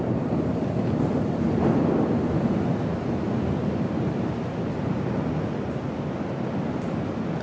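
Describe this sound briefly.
Wind buffeting the microphone outdoors.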